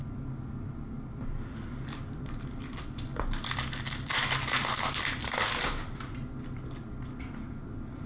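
A pack of hockey trading cards being torn open by hand, its wrapper crinkling. A few light crackles come about one and a half seconds in, building to a dense run of tearing and crinkling from about three and a half to five and a half seconds in.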